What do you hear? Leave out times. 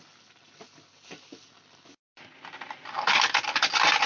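Handheld plastic dry-fruit cutter chopping cashews and almonds.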